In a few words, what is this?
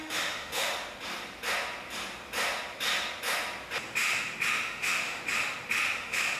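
patting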